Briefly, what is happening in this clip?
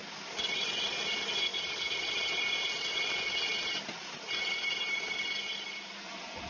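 Die grinder spinning a long-shank carbide burr inside an aluminium RB26 cylinder head port, porting the metal: a steady high-pitched whine with a few brief dips.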